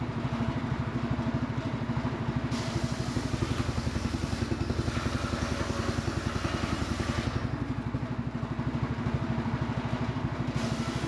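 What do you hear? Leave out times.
Homemade table circular saw ripping firewood logs lengthwise, its drive engine running steadily throughout.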